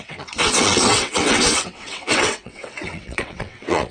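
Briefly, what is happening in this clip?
Close-up eating sounds.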